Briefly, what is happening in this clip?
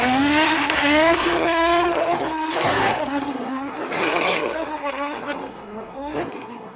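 Drift car engines revving hard, pitch swinging up and down with the throttle, over squealing tyres as the cars slide.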